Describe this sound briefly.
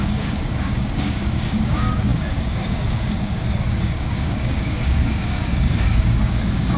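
Heritage train coaches rolling slowly past with a steady low rumble and scattered clicks and knocks from the wheels and running gear.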